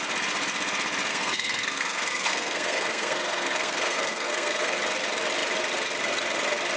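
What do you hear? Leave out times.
Walk-behind trencher's small engine running steadily, with the chain and drive adding a rattling clatter.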